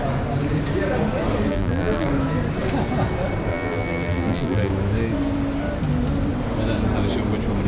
Covered Markets, Oxford, UK - market walk, ambience
short walk in the Covered Markets, near closing time
(Sony D50, OKM2)